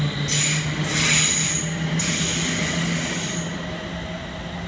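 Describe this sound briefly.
London Northwestern Railway Class 350 Desiro electric train pulling away from the platform, its traction motor whine climbing steadily in pitch as it gathers speed.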